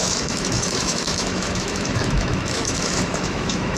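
Rustling and crinkling of a small plastic bag being handled, louder in a short burst right at the start, then light crackles.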